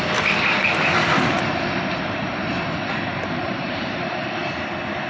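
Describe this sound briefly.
Rear distributed-power diesel locomotive of a loaded BNSF coal train pulling away, its engine drone and the rolling train fading slowly with distance.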